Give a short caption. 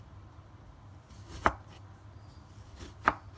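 Kitchen knife slicing a peeled cucumber on a wooden cutting board, each stroke ending in a sharp knock of the blade on the wood.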